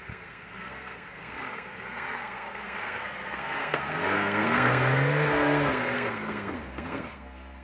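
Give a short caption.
Lada Niva 4x4 driving up over rough ground.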